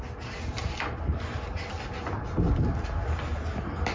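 A picture book being handled: pages turned and paper rustling, with a soft thump a little over halfway through and a sharp click near the end.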